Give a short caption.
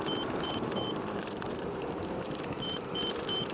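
Steady road and engine noise of a moving car, heard from inside the cabin, with changing pitched tones over it.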